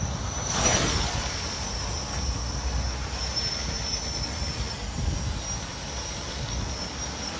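Tricopter's three SunnySky 2212 980 kV brushless motors spinning 10-inch propellers, a steady whir with a thin high whine as it lifts off and flies, with a louder rush about half a second in.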